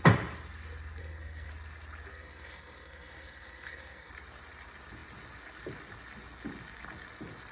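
Ground pork sizzling steadily in a hot wok just after a spoonful of Shaoxing wine has gone in. Two sharp knocks at the very start, then a few light taps near the end.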